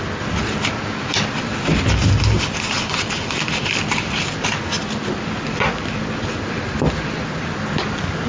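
Playing cards handled over a board: faint slides and rustles as the deck is spread and squared, with a few short sharp clicks, the loudest about one and five and a half seconds in.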